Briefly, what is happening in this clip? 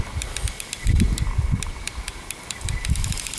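Fly reel's click-and-pawl ratchet ticking in irregular runs as the spool turns, with a low, uneven rumble of handling or wind underneath.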